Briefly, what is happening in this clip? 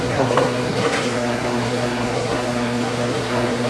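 Steady mechanical hum of a running appliance.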